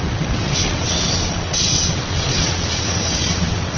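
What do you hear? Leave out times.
Freight train of autorack cars rolling past with a steady rumble of wheels on rail.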